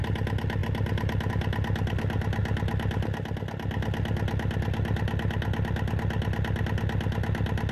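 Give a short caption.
Yanmar 2GM20 two-cylinder marine diesel engine running steadily at close range, with the rapid even beat of its firing, on a test run after servicing.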